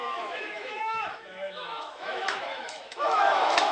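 Shouting voices at a football match, several people calling out over one another, rising suddenly into louder yelling about three seconds in as the attack reaches the goalmouth.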